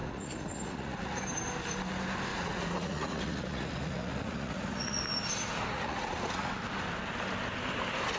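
Garbage truck's diesel engine running steadily as the truck drives past and pulls away, with road and tyre noise. A brief high squeal comes about five and a half seconds in.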